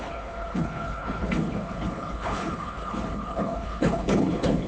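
Freight train of flat wagons loaded with concrete sleepers rolling slowly past, with a low steady rumble and a thin high squeal that stops about four seconds in. A cluster of sharp clanks and knocks from the wagons comes about four seconds in.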